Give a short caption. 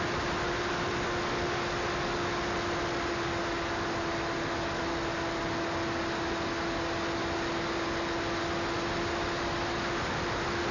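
Onboard sound of an E-Flite Splendor's brushless electric motor and propeller in flight, a steady whine over heavy wind rush on the wing-mounted camera.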